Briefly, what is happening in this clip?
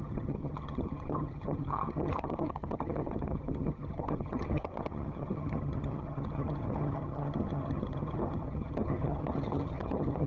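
Mountain bike ridden fast down a dirt singletrack, heard from a chest-mounted camera: tyres rolling over dirt and dry leaves, the bike rattling with many sharp knocks over bumps, and wind buffeting the microphone.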